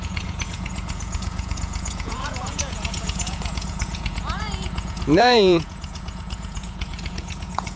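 A boy's loud shout, rising and falling in pitch, about five seconds in, with fainter calls earlier, over a steady low rumble. Just before the end, one short sharp knock of a cricket bat hitting the ball.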